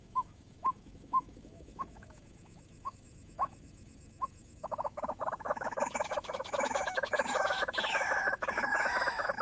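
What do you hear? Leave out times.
White-breasted waterhen (ruak-ruak) calls.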